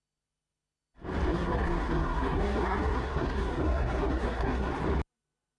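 A burst of rumbling noise, heaviest in the low end, that cuts in about a second in and cuts off suddenly some four seconds later.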